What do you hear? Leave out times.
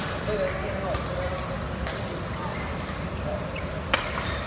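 Badminton rackets hitting a shuttlecock.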